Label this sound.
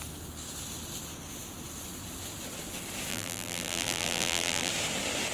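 firework fountain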